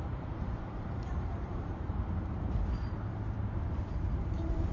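Steady low rumble of a moving car's road and engine noise, heard inside the car's cabin.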